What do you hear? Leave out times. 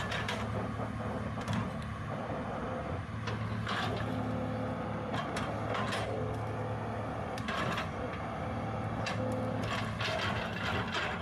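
Hydraulic excavator's diesel engine running steadily and swelling in stretches as load comes on. Irregular sharp knocks and clanks come from the machine at work.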